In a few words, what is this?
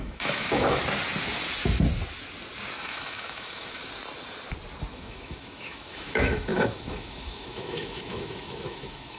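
cooking pot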